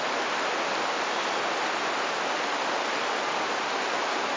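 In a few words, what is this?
river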